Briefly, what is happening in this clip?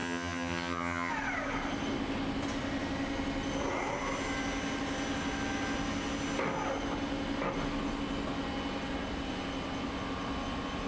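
Mori Seiki MV-45/40 vertical machining center running under power.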